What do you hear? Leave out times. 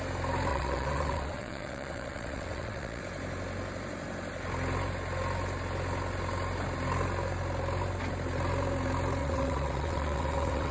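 JCB backhoe loader's diesel engine running, its loudness rising and falling as the machine works.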